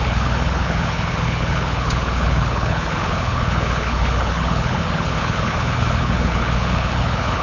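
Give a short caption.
Three-cylinder diesel engines of two Ford tractors, a 4600 and a 3610, running hard under heavy load in a steady low drone as the 4600 tows the mud-stuck 3610 and its loaded trolley by chain.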